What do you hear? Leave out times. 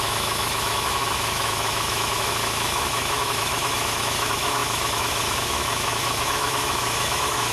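Yamaha 115 hp two-stroke V4 outboard idling steadily with its cowling off. It runs, but not right: the owner suspects the carburetors' needle jets or a clogging fuel filter.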